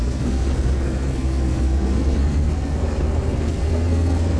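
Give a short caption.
Sherp amphibious all-terrain vehicle's small diesel engine running under load, heard from inside the cab as a loud steady drone.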